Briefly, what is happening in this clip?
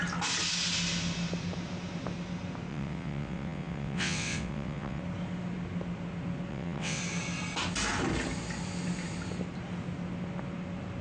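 Railcar toilet going through its flush cycle.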